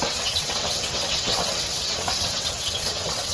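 Steady sizzle of bata fish frying in hot oil, with a few faint scrapes of a hand peeler on a potato.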